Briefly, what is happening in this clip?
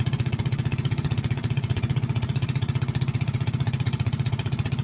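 Small boat's engine running steadily under way, loud, with a fast even beat.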